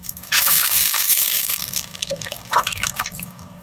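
Water being ladled with a metal ladle: a splashing pour lasting about a second and a half, then a few drips and small trickles off the ladle.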